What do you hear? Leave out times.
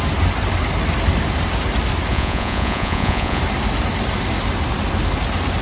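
Steady low rumbling background noise, even throughout with no distinct events.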